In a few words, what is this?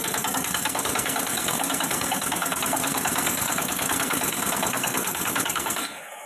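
impact wrench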